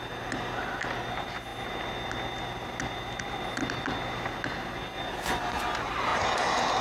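Vinyl wrap film being worked onto a car door by hand and squeegee: scattered light clicks and ticks, then a short rubbing swish about five and a half seconds in.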